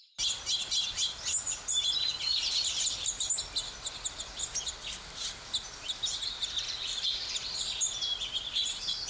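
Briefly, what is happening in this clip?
Ducklings peeping faintly.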